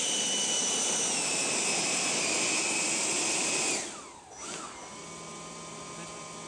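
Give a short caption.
RC Harrier jet model's motors running on the ground with a loud, high whine whose pitch steps up and down with the throttle.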